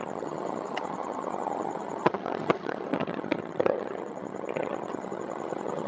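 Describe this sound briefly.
Aerial fireworks shells bursting: sharp bangs at irregular intervals, some coming in quick clusters, over a steady background noise.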